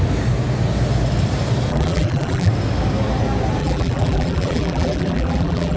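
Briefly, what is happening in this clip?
Busy city street ambience: a steady low rumble of vehicle engines and traffic, with voices of passers-by mixed in.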